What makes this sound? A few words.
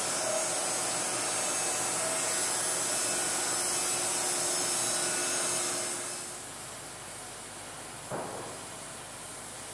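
edger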